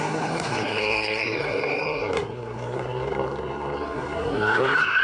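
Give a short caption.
A car engine revving hard, its pitch rising and falling, while tyres squeal as a car spins out on the road.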